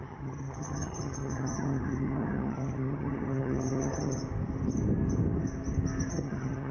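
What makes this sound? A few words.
birds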